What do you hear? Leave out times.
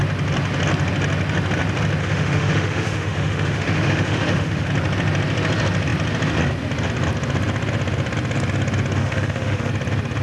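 Pulling-tractor engine running as a blue Ford pulling tractor moves slowly.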